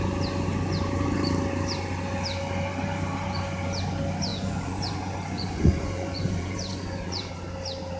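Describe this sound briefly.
Diesel engines of an excavator and dump truck running steadily.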